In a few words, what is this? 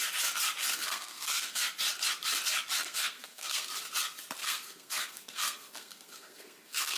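sandpaper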